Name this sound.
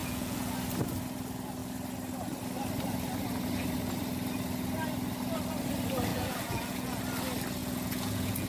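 boat engine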